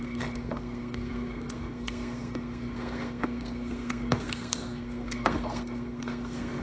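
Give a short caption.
Slime being kneaded and squeezed by hand in a plastic bowl: irregular sticky clicks and small pops, a few sharper ones standing out, over a steady low hum.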